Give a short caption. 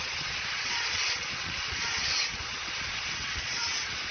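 Electric 5 kg demolition hammer (breaker) running under power with its chisel bit against the floor.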